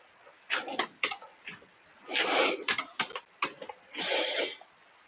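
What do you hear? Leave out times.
Computer keyboard typing in short, irregular bursts of keystrokes with pauses between them.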